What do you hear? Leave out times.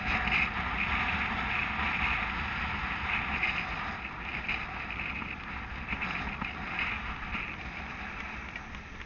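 Wind rushing over the microphone of a camera riding on a moving bicycle.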